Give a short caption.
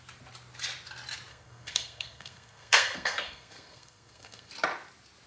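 Metal tools and small parts clinking and knocking on a workbench as a trimmer's spark plug is handled and gapped: light clicks.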